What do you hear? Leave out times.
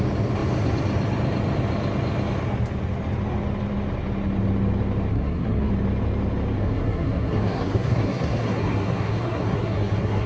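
Caterpillar C13 diesel engine of a NABI 40-foot transit bus heard from the rear seats, running steadily under way, its note shifting several times as the bus changes speed.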